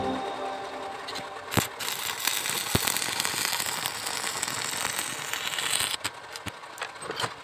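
A dense crackling hiss lasting about four seconds, starting with a sharp click and stopping abruptly, followed by a few scattered clicks.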